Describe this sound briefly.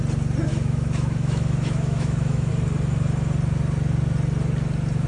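Small engine-driven water pump running steadily, dewatering the pit through a hose; a low hum with a fast, even pulse.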